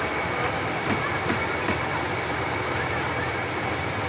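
A few light knocks, three in under a second, as the plastic back cover of a Sony CRT television is handled for removal, over a steady low background rumble.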